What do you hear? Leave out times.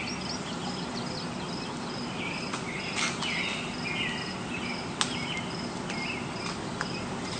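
Rural outdoor ambience: an insect chirping in a steady, evenly spaced pulse, with birds twittering and a few sharp pops.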